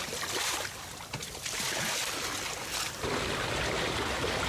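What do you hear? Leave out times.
Sea water rushing and splashing along the hull of a Beneteau Oceanis 41 sailing yacht under way, with repeated splashes as waves break against the side.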